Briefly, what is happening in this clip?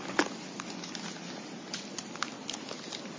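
Clear plastic packing tape and cardboard crinkling and rustling under the hands, with many scattered small clicks and taps.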